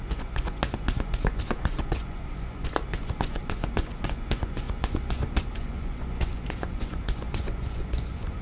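A deck of worn paper divination cards shuffled by hand, a steady run of light, quick card clicks and flicks, several a second.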